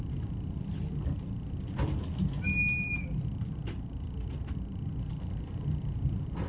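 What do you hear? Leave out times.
Inside a moving railway passenger carriage: a steady low running rumble with irregular clicks and knocks from the wheels on the track and the rattling car body.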